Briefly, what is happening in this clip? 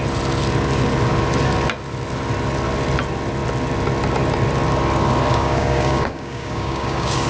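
Kitchen exhaust fan running loudly, a steady hum with rushing air, over egg sizzling in a square omelette pan.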